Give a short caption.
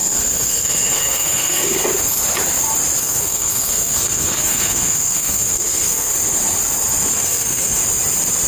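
A chorus of insects makes a steady, high-pitched drone in a grassy field. A few short chirps break in now and then.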